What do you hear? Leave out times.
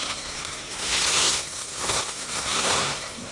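Skis carving turns on snow.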